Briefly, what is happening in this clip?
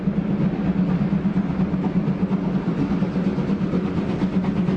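Two-cylinder steam locomotive of DR class 50.35 working hard under steam with a rapid steady exhaust as it comes out of a tunnel hauling a passenger train.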